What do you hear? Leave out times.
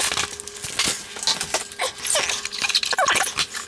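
Plastic mailer bag crinkling and rustling as a cardboard box is pulled out of it.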